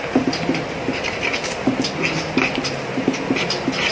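Felt-tip marker writing on paper: faint, short scratching strokes as a line of maths is written out.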